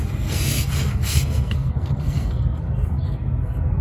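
A shop towel rubbing and wiping around the oil filter mount under the engine, with a couple of brief scratchy swipes in the first second and a half.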